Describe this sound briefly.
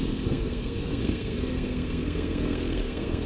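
Single-cylinder four-stroke dual-sport motorcycle engine under way, heard from a helmet or bike-mounted action camera, its pitch rising and falling with the throttle over a heavy rumble of wind and road noise.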